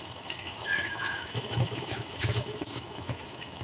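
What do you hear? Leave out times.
Water boiling in a pan, heard faintly.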